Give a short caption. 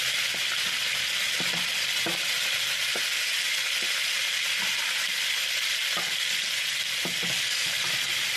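Hot oil sizzling steadily in a skillet where chicken thighs have been frying. Light clicks of metal tongs come now and then as the pieces are lifted out onto a plate.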